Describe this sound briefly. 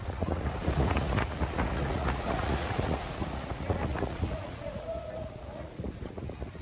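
Ocean surf washing and breaking close by, with wind buffeting the microphone.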